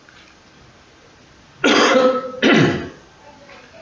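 A man coughing twice, two short harsh coughs in quick succession about two seconds in.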